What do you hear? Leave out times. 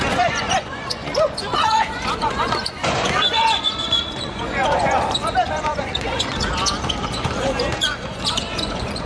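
Basketball bouncing on an outdoor hard court amid live game sound, with players and onlookers calling and shouting throughout.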